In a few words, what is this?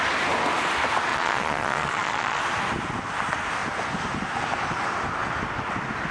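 freight train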